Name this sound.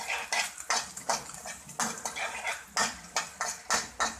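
wok spatula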